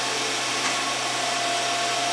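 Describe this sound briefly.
1995 Fadal 6030HT CNC vertical machining center running with a constant mechanical hiss.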